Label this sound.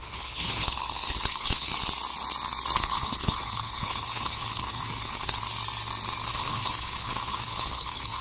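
welding arc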